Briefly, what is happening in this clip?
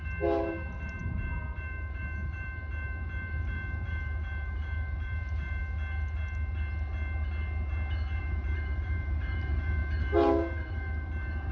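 Railroad grade-crossing bell ringing steadily as a Canadian Pacific freight train's diesel locomotive approaches.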